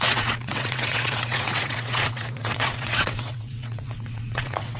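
Packaging of facial sheet masks crinkling as it is handled, busiest in the first three seconds or so and then dying down to a few scattered rustles.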